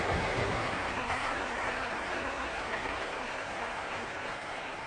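Live audience applauding, the clapping slowly dying down.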